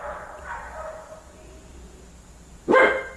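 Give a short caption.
Small dog barking.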